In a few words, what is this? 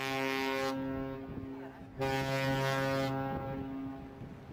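ship horn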